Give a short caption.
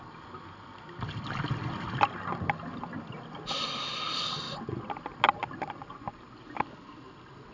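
Scuba diver breathing through a regulator underwater.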